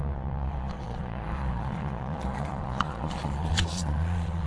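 A steady low motor hum, with a couple of light sharp clicks about three and nearly four seconds in as a tangled baitcasting reel's line is picked free.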